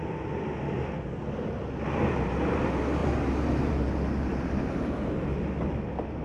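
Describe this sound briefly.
A heavy goods truck driving past at close range.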